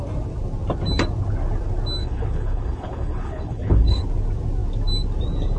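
Boat engine idling with a steady low rumble while the boat creeps along at slow speed. A few short high tones sound about a second apart, and there is a dull thump about two-thirds of the way through.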